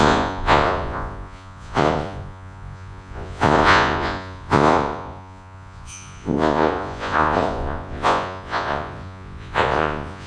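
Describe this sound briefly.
A series of loud knocks and bangs, about ten at irregular intervals.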